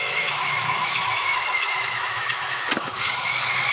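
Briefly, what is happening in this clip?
Electric drive motor and gearbox of a Huina RC dump truck whining steadily as it drives over dirt.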